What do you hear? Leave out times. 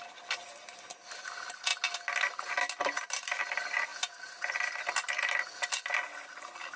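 Metal hand tools clicking, knocking and scraping on a brass shower valve stem as a screwdriver and pliers work it, in many irregular clicks with no steady rhythm.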